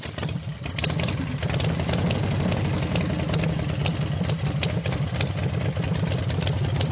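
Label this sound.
engine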